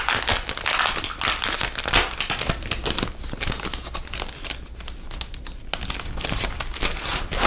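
Crinkling and rustling of a thin, hole-punched plastic planner dashboard sheet as it is handled and flexed, with a run of sharp crackles that eases off about halfway through before picking up again.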